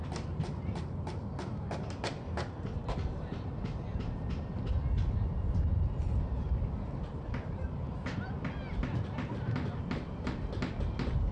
Berkeley Marina - adventure park for kids
Berkeley, CA, USA, 16 November 2010, ~03:00